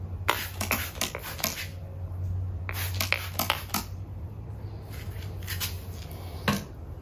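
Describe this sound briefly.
Hand trigger spray bottle spritzing solution onto a car headlight.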